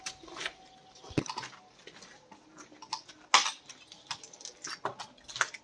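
Scattered clicks, clinks and knocks of people moving about among burnt debris, the loudest a sharp knock about three and a half seconds in.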